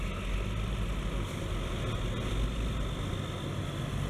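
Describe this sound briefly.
Several large Schlüter tractors' diesel engines running, mostly at idle, a deep steady rumble.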